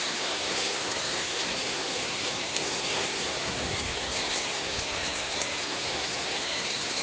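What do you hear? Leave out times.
Heavy rain falling onto a paved patio.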